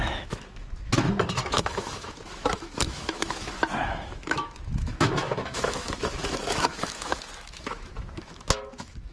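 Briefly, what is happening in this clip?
Plastic garbage bags and loose rubbish rustling and crinkling as a gloved hand rummages through a dumpster, with many scattered sharp clicks and knocks.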